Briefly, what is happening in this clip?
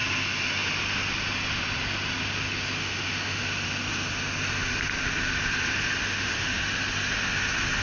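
A boat's engine running steadily at speed, a low hum under the rushing hiss of the wake.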